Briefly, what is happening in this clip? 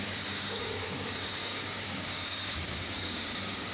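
Syringe assembly machine running: a steady hiss and low hum, with scattered sharp clicks from its mechanisms.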